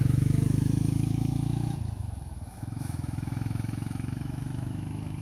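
Small vehicle engine running steadily close by, with a rapid low pulsing. It eases off about one and a half seconds in and picks up again a second later.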